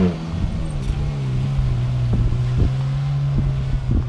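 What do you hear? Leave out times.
Ferrari 458 Italia's V8 engine revving up and down as the car spins donuts, with the tyres squealing in a wavering screech.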